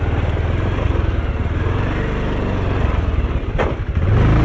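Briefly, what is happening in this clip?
Motorcycle engine running as the bike is ridden slowly over a muddy, rock-strewn track.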